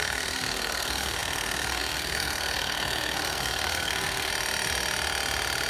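Milwaukee M18 2767 cordless impact wrench hammering continuously under load as it drives the screw of an exhaust pipe stretcher, expanding the end of a 16-gauge stainless exhaust pipe.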